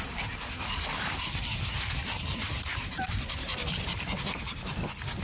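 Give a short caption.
Griffon puppies panting and scuffling in the grass as they play-fight.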